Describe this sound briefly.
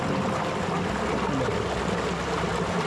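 Shallow stream running over rocks and pebbles, a steady, even sound of flowing water.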